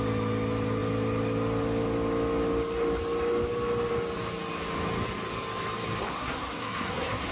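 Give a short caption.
Mercruiser sterndrive engine with a Quadrajet carburettor running at speed under way, holding a steady pitch after climbing.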